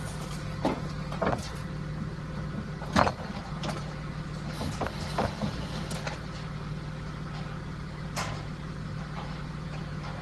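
A vehicle engine idling steadily, with a handful of short sharp knocks scattered through; the loudest comes about a third of the way in.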